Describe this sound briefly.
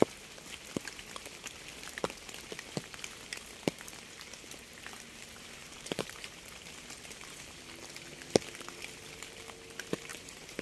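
Rain falling steadily: a soft, even hiss with many sharp, irregular taps of single drops striking close by.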